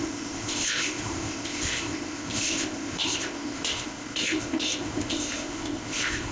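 Wire mesh strainer scraping and tapping against a wok and a small metal plate as fried garlic is scooped out of the oil to drain. There are repeated scrapes and a few sharp metal clicks around the middle, over faint oil sizzle.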